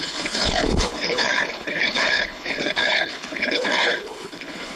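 An animal calling over and over in the dark, a harsh call roughly every three-quarters of a second, with a deep thud about a second in.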